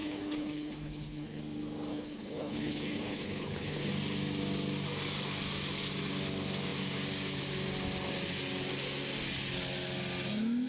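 2007 Jeep Wrangler JK's 3.8-litre V6 engine running steadily under load through deep mud; near the end it revs up briefly and then drops off.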